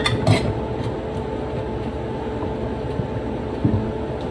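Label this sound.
kitchen utensils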